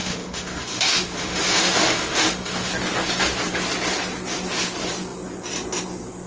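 Light handling noises of tools and wire at a loudspeaker's terminals during soldering: a sharp click about half a second in, scattered small clinks and rustles, and another click near the end, over a faint steady hum.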